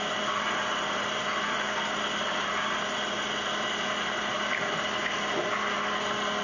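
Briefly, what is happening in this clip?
Traub TNS-26-DGY CNC turning center running a machining cycle: a steady hum and whine from its spindles and drives over a hiss of coolant, with light ticks now and then.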